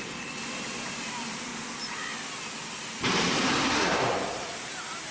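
A loud burst of rushing, hissing air from the compressed-air equipment at a truck tire changer, starting about two and a half seconds in, lasting about a second and then fading away, over low steady shop background noise.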